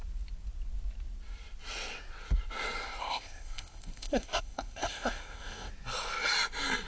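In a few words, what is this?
bow shot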